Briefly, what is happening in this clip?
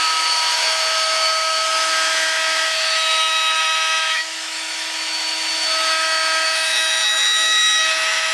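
Table-mounted router running with a steady whine while pine is fed past a bearing-guided profile bit, the cutting adding a rough, uneven noise.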